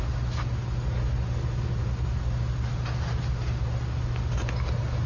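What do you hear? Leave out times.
Steel tongs clinking and scraping against a freshly cast copper ingot on a concrete paver, in scattered knocks and rubs. A steady low rumble runs underneath.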